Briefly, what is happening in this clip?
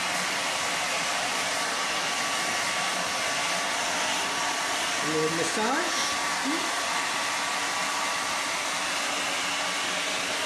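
Handheld hair dryer running steadily while it blows a wet dog dry: an even rush of air with a constant motor whine.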